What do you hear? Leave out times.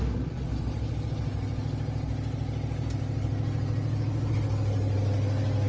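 Fox-body Mustang's 302 V8 with a B303 cam and GT40P heads.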